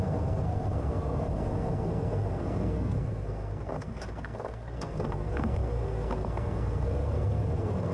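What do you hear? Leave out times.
Engine and road noise heard inside a moving car, sped up about two and a quarter times.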